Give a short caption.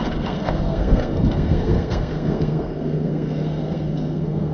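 Wind buffeting a body-worn camera microphone over shoreline surf, with a steady low hum underneath. Scattered footsteps and handling knocks on rock.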